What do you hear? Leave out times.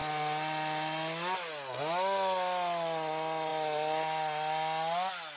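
Stihl MS170 chainsaw's small two-stroke engine running at high revs while cutting through a log.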